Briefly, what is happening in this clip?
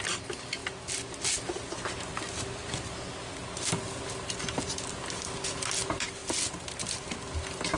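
Irregular clicks, taps and scrapes of hands and a T-handle hex wrench working on a Homelite 330 chainsaw's plastic housing and small parts.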